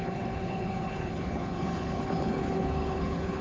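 Steady hum with several constant tones from an idle, powered-up Haas ST-20 CNC lathe, with no cutting or spindle run-up.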